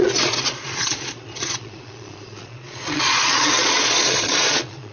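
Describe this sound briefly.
Plastic ruler scraping thick, fluffy frost off the inside wall of a freezer, with loose frost crunching.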